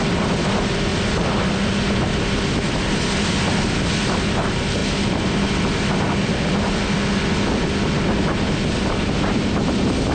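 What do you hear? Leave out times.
Speedboat outboard motor running steadily at speed, a constant hum under water rushing past the hull. Heavy wind buffets the microphone.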